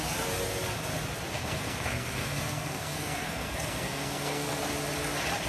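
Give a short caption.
Arctic Cat snowmobile engine running under way, its pitch rising and falling as the throttle is worked.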